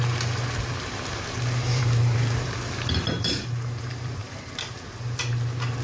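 Chicken mince sizzling in a pot of hot oil with browned onions and ginger-garlic paste, just added to the pan. A few sharp clinks of kitchenware against the pot come about halfway through and again a little later, over a low hum that comes and goes.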